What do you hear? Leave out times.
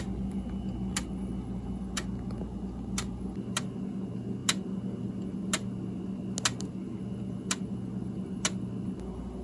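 A 3D-printed plastic 8-day clock ticking steadily.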